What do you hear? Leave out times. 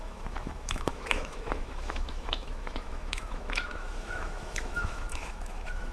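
Close-miked chewing of a chocolate-crumble-topped crispy-shell cream puff: soft mouth sounds with irregular small clicks. The refrigerated shell is no longer crisp.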